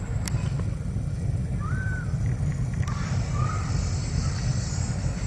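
Distant BR ALCO 6504 diesel-electric locomotive running, a steady low rumble as the train approaches, with a few short bird calls over it, one about two seconds in and another a little after three seconds.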